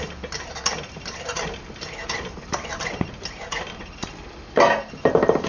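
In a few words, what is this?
lantern pump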